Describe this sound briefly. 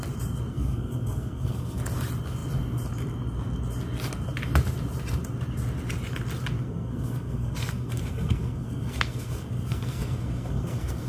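Hands handling a fabric-covered planner and its spiral notebook: faint rustling and a few soft clicks.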